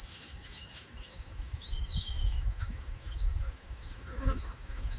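Summer insect chorus: a steady high-pitched drone with soft chirps repeating about twice a second. A single short bird chirp comes about two seconds in, over a low rumble.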